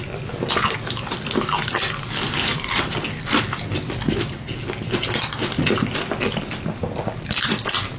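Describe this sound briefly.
Close-miked eating: a crisp hash brown patty with melted cheese being torn, bitten and chewed, with many small crunches and wet mouth clicks.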